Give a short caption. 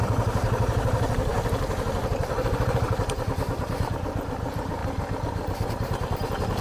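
Royal Enfield Classic 350's single-cylinder engine running at low speed as the bike rolls slowly over rough dirt ground, a steady rapid beat. A couple of light rattles from the bike.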